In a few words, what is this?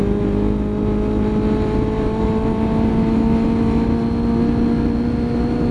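motorcycle engine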